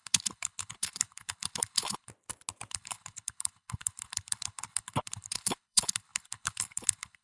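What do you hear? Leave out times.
Typing on a computer keyboard: a fast, steady stream of keystroke clicks, broken by a few short pauses.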